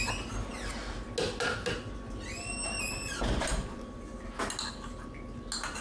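Metal spoon scraping and knocking yogurt out of a red bowl into a blender jar: a string of sharp clinks and taps, with a short high squeal about three seconds in.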